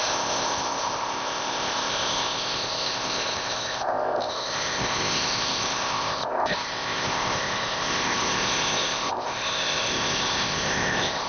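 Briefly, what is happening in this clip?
Eastwood 4" x 36" belt sander running with its belt raised upright, while the edge of a metal piece is ground on the 80-grit belt: a harsh, steady rasp over the motor's hum.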